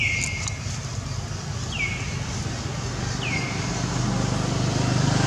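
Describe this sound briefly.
A motor vehicle passes.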